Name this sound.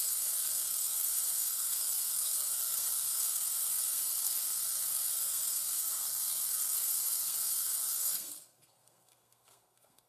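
faucet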